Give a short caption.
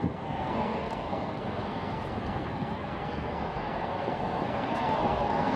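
Steady vehicle rumble under wind buffeting the microphone.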